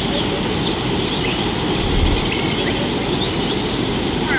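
Outdoor ambience: a steady low rumble of background noise with faint, scattered chirps of birds calling. A single low thump comes about two seconds in.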